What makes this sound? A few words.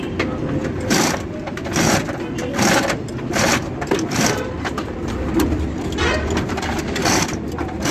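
chain hoist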